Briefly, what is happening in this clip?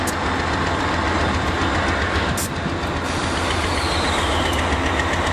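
Norfolk Southern coal train passing slowly: the steady low drone of its EMD SD40-2 and GE Dash 9-40CW diesel locomotives, with steel wheels clicking over the rails.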